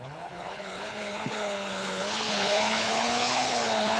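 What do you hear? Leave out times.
Rally car engines driven hard on a gravel stage, one car after another, their pitch rising and falling as they rev.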